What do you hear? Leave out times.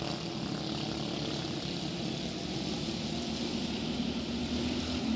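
Engines of several small racing vehicles running on a dirt track, a steady drone that rises and falls in pitch as they accelerate and slow through the turns.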